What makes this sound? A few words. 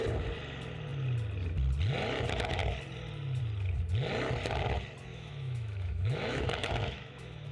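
car exhaust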